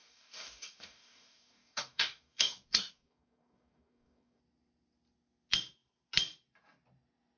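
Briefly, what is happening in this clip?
Hammer striking a metal bracket on the square steel tube of a sprayer boom: sharp, ringing metallic knocks, four in quick succession.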